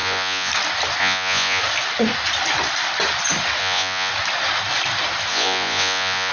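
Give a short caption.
Fingers squeezing and mixing boiled rice with fish curry on a steel plate: soft squishes and faint clicks over a steady hiss.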